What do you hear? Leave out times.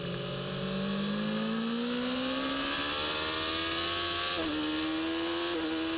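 Kawasaki ZX-10R inline-four sport-bike engine under hard riding, heard from onboard. Its pitch climbs and falls with engine speed.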